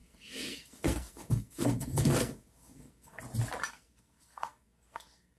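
Handling noise from sorting through a cardboard box of boxed and bottled items: packaging rustled and knocked in irregular short bursts with quiet gaps, the busiest stretch a little over half a second in.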